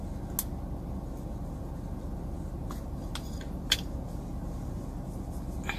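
Steady low rumble inside a car's cabin, with a few faint clicks and light scratching as bronzer is picked up and brushed on; the sharpest click comes a little before four seconds in.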